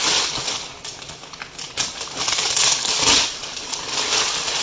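Plastic mailer bag crinkling and rustling as it is handled and slit open with a Civivi folding knife, with a couple of sharp snaps about three seconds in.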